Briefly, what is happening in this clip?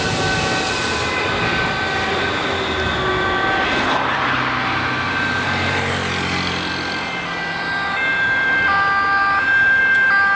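Dutch two-tone emergency-vehicle sirens (police car and ambulance) sounding an even high-low alternation.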